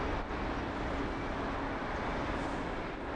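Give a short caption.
Jet aircraft engines running at an airport: a steady, loud rushing noise with no clear pitch.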